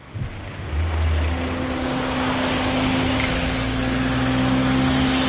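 City street traffic noise with a steady engine hum from a vehicle close by. It fades in over the first second.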